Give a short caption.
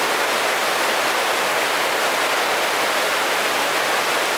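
Rushing water, loud and unchanging, like water pouring down a waterfall or spillway.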